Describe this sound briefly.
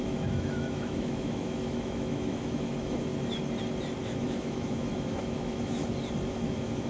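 A steady mechanical hum with several steady tones, unchanging throughout, with a few faint short chicken clucks now and then and a couple of light clicks.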